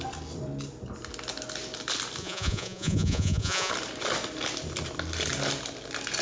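Wrapper of a 2020 Panini Mosaic football card pack crinkling as gloved hands tear it open and slide the card stack out, in irregular crackles that are loudest about three seconds in.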